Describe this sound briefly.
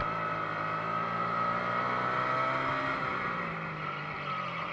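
Sodi RX250 rental go-kart engine at racing revs, heard from the kart itself. The pitch rises and falls as the kart brakes and accelerates through corners.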